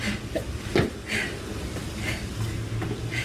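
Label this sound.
footsteps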